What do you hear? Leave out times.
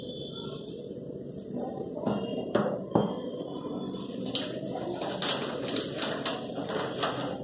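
Paper strips sliding out through the slots of a handmade card page.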